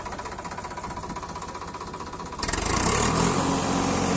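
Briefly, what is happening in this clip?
Tractor's diesel engine idling with a steady pulse.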